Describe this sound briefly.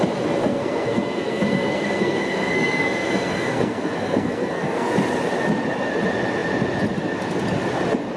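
Southern Class 377 Electrostar electric train running along the platform: a steady rumble of wheels on rail with scattered clicks over the joints.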